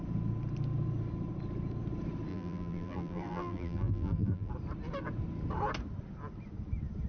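Canada geese honking: a few short honks about three seconds in and another about five and a half seconds in, over the steady low hum of the boat's engine.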